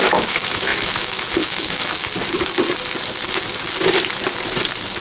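Steady frying sizzle, with the crinkle and crunch of a paper mache egg shell being cracked open and pulled apart over the pan.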